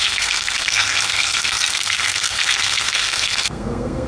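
Minced-meat patties sizzling and crackling in hot oil in a frying pan, with many small pops. The sizzle cuts off suddenly near the end.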